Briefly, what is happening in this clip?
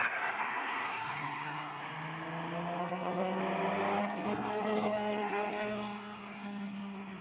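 Infiniti G37x's 3.7-litre V6 with a Fast Intentions cat-back exhaust and resonated high-flow cats, driving past.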